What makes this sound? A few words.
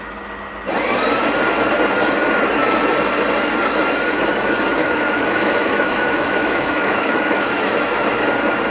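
coffee grinder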